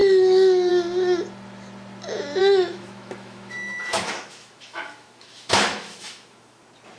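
Baby's loud, drawn-out vocal 'aah' lasting over a second, then a shorter cry that rises and falls about two seconds in. Behind it a steady appliance hum stops just after a short high beep about four seconds in, followed by two sharp clattering noises.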